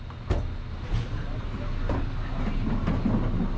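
A TRUE stainless-steel commercial freezer being pulled out on its caster wheels, rolling across the floor with a few knocks in the first two seconds.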